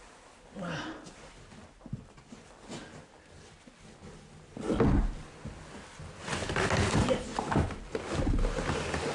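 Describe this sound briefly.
A person climbing and squeezing through a narrow gap in a wooden wall frame.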